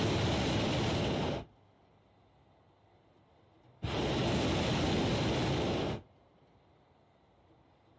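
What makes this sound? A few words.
balloon burner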